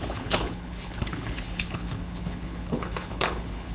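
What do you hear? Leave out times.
Light clicks and handling noises, a few scattered taps, from a hand pressing white duct tape into place around the edge of a window air conditioner, over a faint steady low hum.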